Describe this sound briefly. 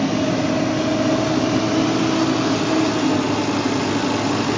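JCB Eco Xpert backhoe loader's diesel engine running steadily under load as the machine works through deep mud, its engine note wavering slightly.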